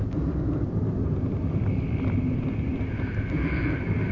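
Car cabin noise while driving: a steady low rumble of engine and road, with a faint high whine joining about one and a half seconds in.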